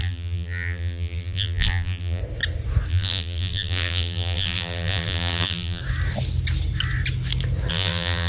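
Green garlic stalks being picked by hand: irregular crisp snaps among rustling leaves, over a steady low rumble.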